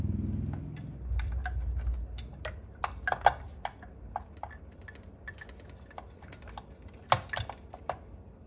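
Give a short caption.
Small hard parts being handled during model assembly: a scattered run of light clicks and taps.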